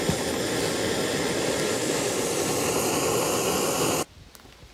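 Backpacking gas-canister stove burning under a pot of water: a loud, steady hiss of the burner flame, which cuts off suddenly about four seconds in, leaving a quiet background with a few faint ticks.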